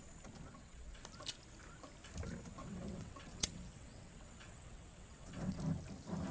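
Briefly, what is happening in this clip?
A fish trap being hauled up alongside a wooden boat.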